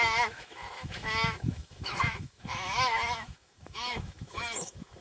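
Young antelope bleating in distress while wild dogs tear at it: a string of about six wavering, pitched bleats, each about half a second long.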